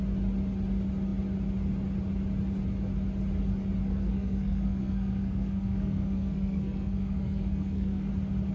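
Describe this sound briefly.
Steady vehicle drone: a constant low hum over an even rumble, unchanging throughout.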